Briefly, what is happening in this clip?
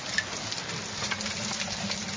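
Heavy rain and hail coming down, with many sharp clicks and clatters of hailstones striking hard surfaces over the steady hiss of the rain.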